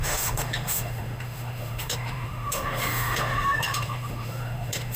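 Close-up eating sounds: scattered sharp clicks of chopsticks against ceramic bowls, with chewing and mouth noises, over a steady low hum.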